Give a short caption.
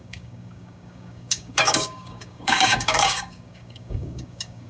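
A metal utensil clinking and scraping against a stainless steel sauté pan as beans and vegetables are scooped out, in scattered short bursts. A faint low hum runs underneath.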